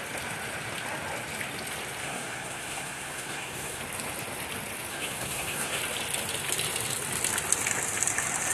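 Rain falling steadily on a yard and pavement. Near the end it grows louder, with closer splashing and dripping as runoff from a fence pours into a plastic storage tote set out to catch rainwater.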